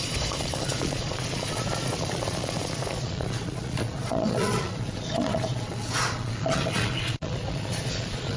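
Hot oil sizzling as a besan-battered jackfruit slice is lowered into a kadai to fry, a steady frying hiss. Three short louder sounds come about halfway through.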